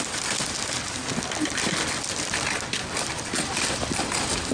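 Shopping cart with a plastic basket rattling and clicking irregularly as it is pushed over paving tiles, over a noisy outdoor background.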